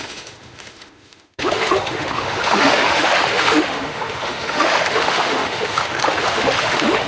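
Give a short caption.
A few faint clicks.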